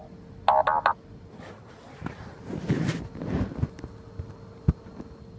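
A couple of short voice sounds about a second in, then mostly quiet with a soft rustle around the middle and a sharp click near the end.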